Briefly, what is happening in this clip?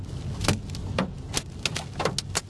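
Hailstones hitting a car's roof and windscreen in a severe hailstorm: a dense, irregular run of sharp knocks over a steady rush of rain and wind.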